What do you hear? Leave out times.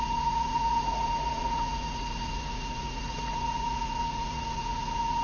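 Steady 1 kHz test tone, a single unwavering pitch, the modulating audio used while the CB transmitter's FM deviation is being set.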